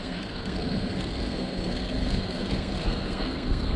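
Steady wind rushing over the microphone of a camera on a moving bicycle, with a low, uneven rumble from the buffeting.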